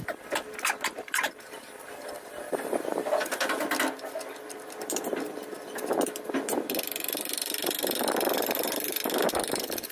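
Small metal trowel working wet cement onto a cement column: a few sharp taps of the blade about half a second in, then repeated scraping and smearing strokes, with a longer, louder rasping scrape near the end.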